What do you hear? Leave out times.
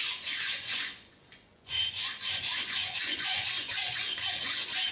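Hacksaw cutting through a Japanese natural whetstone (Okudo suita).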